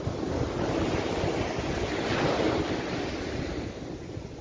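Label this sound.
ocean waves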